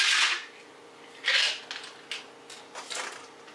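Pills rattling in a plastic vitamin bottle as they are shaken out into a hand, loudest at the start, followed by a few short clicks and rattles of pill bottles and packets being handled.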